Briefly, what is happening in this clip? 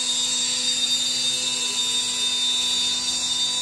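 Strom MKN 1630 CNC router cutting a wooden board: the spindle gives a steady high whine, while the axis drive motors hum in tones that rise and fall again and again as the gantry speeds up and slows down.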